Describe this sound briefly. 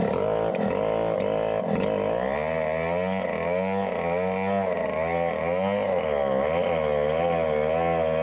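Stihl MS 070, a large two-stroke chainsaw, running at high revs while cutting through a thick mango trunk.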